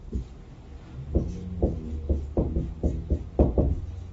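Dry-erase marker writing on a whiteboard: faint, quick taps and strokes as letters are written, starting about a second in.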